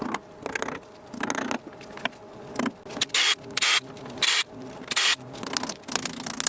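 Hand work on a milling machine's cast-iron head: metal parts knocking and clicking as they are handled, with a few short, louder scraping sounds in the middle.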